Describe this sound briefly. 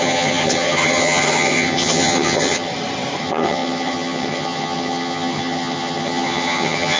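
Wooden boards handled on a wooden workbench: sharp knocks and clatter as pieces are set down and fitted together.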